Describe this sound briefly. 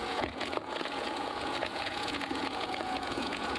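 Twin-shaft shredder's hooked cutters crushing and tearing apart a coconut over a steady machine whine.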